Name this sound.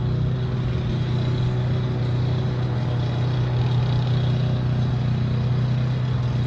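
drone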